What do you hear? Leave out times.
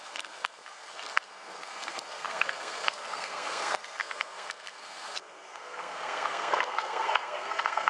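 Motorbike tyres splashing through rain-flooded road water, with a steady rushing spray noise and many sharp ticks of raindrops striking the camera.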